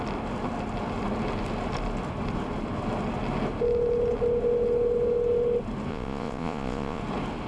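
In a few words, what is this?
ringback tone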